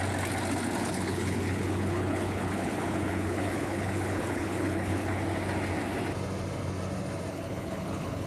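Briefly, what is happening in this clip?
Kubota crawler combine harvester running steadily under load while cutting ripe rice: a constant engine hum with the noise of the cutting header and threshing machinery over it.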